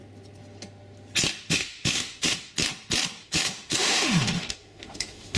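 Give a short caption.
Hand ratchet clicking in quick strokes as an engine-to-gearbox bolt is undone.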